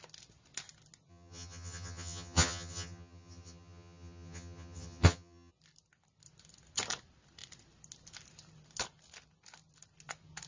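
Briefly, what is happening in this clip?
Plastic shrink wrap being picked at and peeled off a plastic Blu-ray case.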